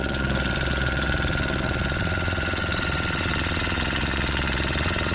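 Small motor boat's engine running steadily with a fast, even firing beat and a thin steady high whine over it.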